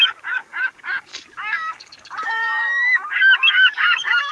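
A flock of birds calling: separate calls at about three a second at first, then from about one and a half seconds in many calls overlapping, with one longer, steady call a little after that.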